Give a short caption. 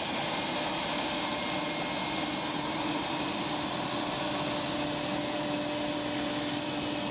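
Claas combine harvester running at working speed while cutting cereal: its diesel engine and threshing machinery make a steady, unbroken mechanical drone with a constant low hum.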